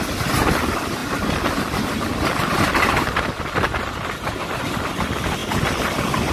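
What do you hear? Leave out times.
Pakistan Railways passenger train running at speed, heard from an open coach window: a steady rumble of the coaches with the wheels clicking over the rails.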